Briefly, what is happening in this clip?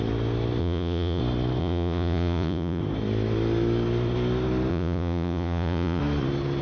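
Pit bike engine heard from on the bike, revving up and dropping back repeatedly as it accelerates and shifts gears, its pitch rising and falling again and again.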